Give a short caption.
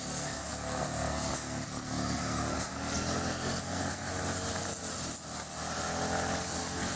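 Petrol brush cutter engine running steadily, its pitch rising and falling as the throttle is worked while it cuts grass.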